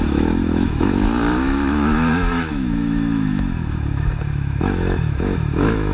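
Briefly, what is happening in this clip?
Motocross bike engine revving up and down again and again as the bike is ridden hard around a dirt track, climbing in pitch on each run and dropping off between, heard on board at close range.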